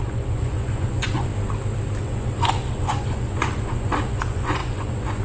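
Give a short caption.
Close-up eating sounds of a person eating with her hands: chewing.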